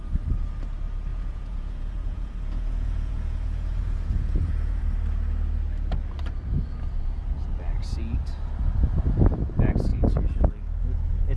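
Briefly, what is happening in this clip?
Jeep Cherokee XJ's 4.0 PowerTech inline-six idling with a steady low rumble.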